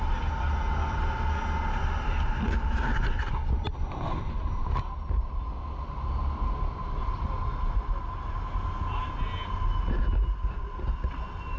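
Boat engine running steadily: a deep rumble under a constant hum, with a couple of sharp clicks about three and a half and four and a half seconds in.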